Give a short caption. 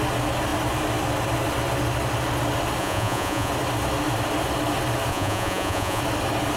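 Steady rushing hiss of a glassblower's bench torch flame burning, with a low hum underneath. A few brief clicks stand out.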